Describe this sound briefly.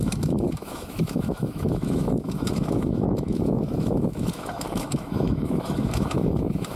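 Mountain bike descending a dirt trail: the tyres roll over the dirt while the chain and frame rattle over bumps in a run of irregular clicks and knocks.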